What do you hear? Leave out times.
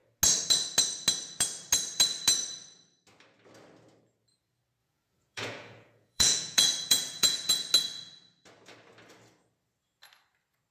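Hammer striking a steel plate laid over a copper or brass ring on an anvil, flattening the ring.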